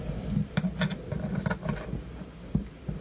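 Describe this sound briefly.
Close-up handling noise of fingers rubbing and pressing on a small diecast model truck.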